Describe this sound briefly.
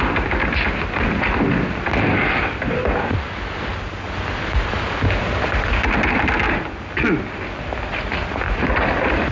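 Short vocal exclamations and thumps from a slapstick scuffle.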